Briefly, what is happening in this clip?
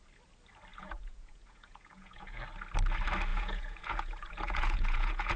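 Seawater splashing and sloshing against a surfboard as a surfer paddles prone with both arms, heard close at the board's nose: irregular splashes from the hand strokes over a steady low rumble of water.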